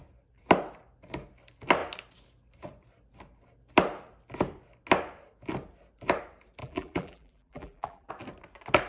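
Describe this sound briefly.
Chef's knife chopping couverture chocolate discs on a wooden cutting board.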